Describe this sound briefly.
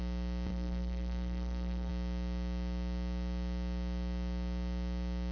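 Loud, steady electrical mains hum.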